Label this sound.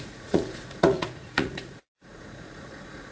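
knife chopping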